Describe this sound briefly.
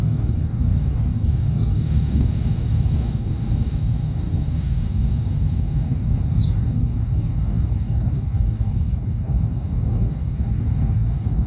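Steady low rumble of a high-speed train heard from inside the passenger carriage.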